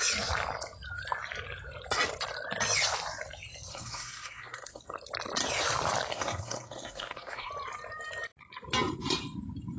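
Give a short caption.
A steel spoon stirring thick fish curry in a metal karai: wet squelching and sloshing with a few sharp clinks against the pan.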